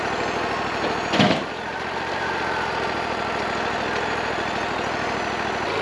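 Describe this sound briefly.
Wood-Mizer LT40 portable sawmill's engine idling steadily.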